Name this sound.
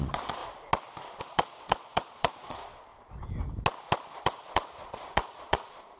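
pistol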